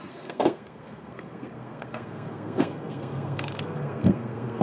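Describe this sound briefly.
Scattered clicks and knocks of objects being handled on a tabletop, over a low steady hum.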